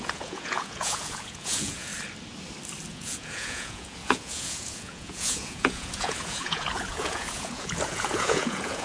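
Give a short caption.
Kayak paddle strokes on calm water from a Native Watercraft Manta Ray Angler 12 XT sit-on-top kayak: water splashing and dripping off the blades, with a few sharp clicks.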